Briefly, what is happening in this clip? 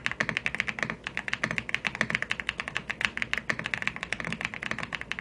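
Fast, continuous typing on a Tiger80 Lite mechanical keyboard fitted with hand-lubed Akko Cream Yellow V3 Pro linear switches.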